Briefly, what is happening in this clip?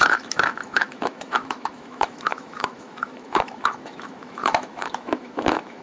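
Close-up biting and chewing of dry and water-soaked red slate pencil pieces and chips: a rapid, uneven run of sharp, crisp crunches and snaps.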